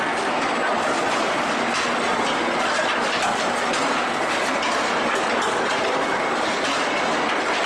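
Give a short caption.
Steel-ball forging and rolling line machinery running: a steady, loud mechanical rattle and rumble, full of quick small metallic clicks.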